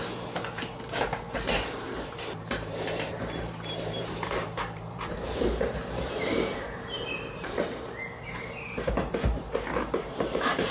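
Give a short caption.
Handling noise of small plastic parts: a string of sharp clicks, taps and rustles, a few of them louder, over a faint steady hum.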